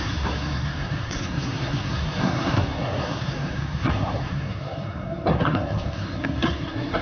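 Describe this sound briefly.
Kobelco hydraulic excavator's diesel engine running steadily, with sharp knocks and clanks from the working machine.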